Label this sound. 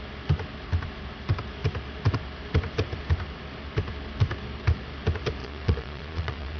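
computer keyboard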